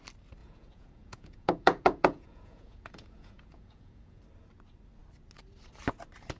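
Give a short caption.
Trading cards and a hard plastic toploader being handled on a playmat, with light rustling and clicks.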